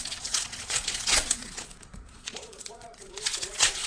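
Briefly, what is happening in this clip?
Trading-card pack wrappers crinkling and tearing as football card packs are ripped open by hand.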